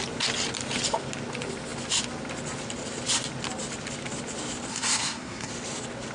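Gold gel pen writing on black paper: faint, scattered scratchy strokes of the pen tip.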